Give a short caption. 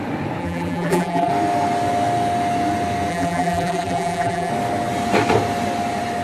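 Belt-driven metal lathe running, with a dense, steady mechanical clatter.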